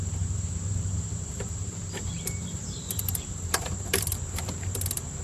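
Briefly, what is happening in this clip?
Steady high drone of insects, with a low hum that comes and goes and scattered sharp clicks and taps of hand tools on the engine.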